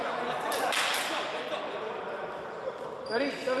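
Voices talking on an indoor handball court, with a few sharp slaps about a second in; near the end a voice calls out the score.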